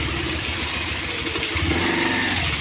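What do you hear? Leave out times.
Motorcycle engine running at low speed over a rough track, its note rising and easing several times.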